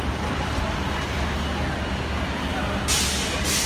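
Street traffic with a steady low rumble of idling bus and vehicle engines, broken near the end by two loud bursts of hissing.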